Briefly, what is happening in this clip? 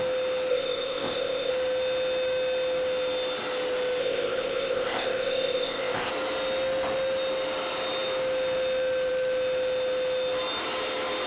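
Canister vacuum cleaner running loud and close, a steady motor whine that wavers slightly in pitch.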